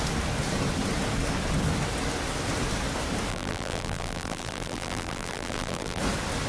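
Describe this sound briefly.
Steady, dense rain falling, a continuous hiss. Several low rumbles swell and fade beneath it.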